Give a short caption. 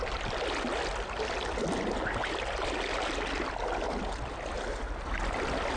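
Shallow river water gurgling and swirling around an angler's wading legs, with irregular small splashes over a steady low rush.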